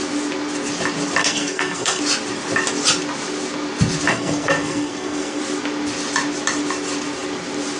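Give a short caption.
Teaspoon clinking and scraping against a pot and a vareniki mould as filling is scooped and pressed into the mould's hollows, in quick irregular clusters of light taps over a low steady hum.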